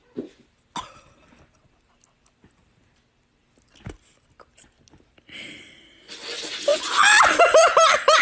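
A few faint knocks, then about six seconds in a person bursts out laughing: fast, high-pitched laughter, about five bursts a second.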